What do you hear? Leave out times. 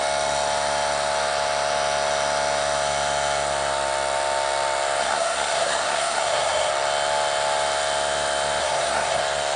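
DeWalt 20V SDS rotary hammer with its attached dust extractor drilling a small hole into a concrete block for a 1/4-inch Tapcon, while the extractor vacuums the dust out of the hole.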